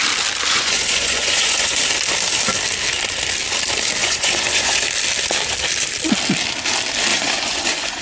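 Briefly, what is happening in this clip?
Plastic Maggi instant-noodle wrappers crinkling and rustling as packets are torn open by hand and the dry noodle blocks taken out.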